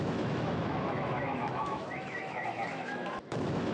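A pressure cooker bomb detonated by an army disposal team: a sudden loud blast, followed by dense, sustained noise. From about a second in, a car alarm wails over it, set off by the blast. The noise breaks off briefly and starts again suddenly about three and a half seconds in.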